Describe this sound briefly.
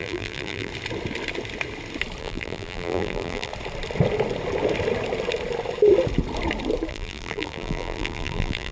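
Underwater sound from a camera held just below the sea surface: a wavering rush of moving water with many scattered sharp clicks, easing off briefly a few times.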